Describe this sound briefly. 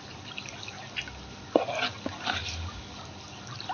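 Aerated fish-pond water bubbling faintly, with small scattered splashes and drips.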